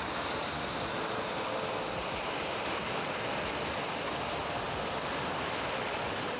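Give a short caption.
Sea waves breaking against rocks and washing up a dark beach.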